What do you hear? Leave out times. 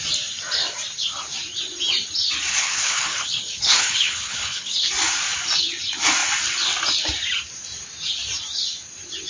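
Small birds chirping again and again.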